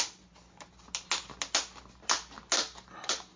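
Plastic deli cup lid being prised off by hand: a run of irregular, sharp plastic clicks and snaps.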